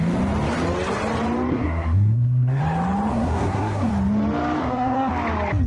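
Nissan Juke-R's twin-turbo V6 accelerating hard. Its pitch climbs steadily, drops at a gear change about two seconds in, then climbs again, dipping once more near the end.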